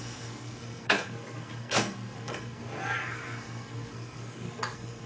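A nylon-string classical guitar knocks twice, sharply, against its wall hook and the wall as it is hung up, the two knocks about a second apart. Softer shuffling and a small click follow, over a steady low hum.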